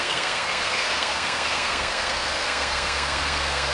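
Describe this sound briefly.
Shallow river rushing and rippling over stones: a steady, even hiss of running water.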